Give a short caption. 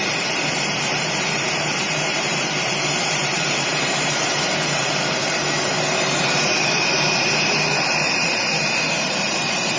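Jet airliner's turbofan engines running at taxi power: a steady rushing hiss with a high whine on top.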